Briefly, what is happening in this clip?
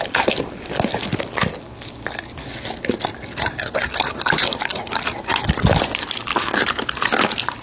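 Golden retriever biting and chewing raw food, with irregular wet crunches and chomps.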